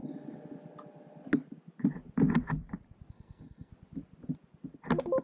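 Honda Transalp 700 electric starter cranking for about a second and a half, after its freshly cleaned starter-button contacts are tried. After a click, the V-twin engine catches and runs at an uneven idle, with a short louder burst near the end.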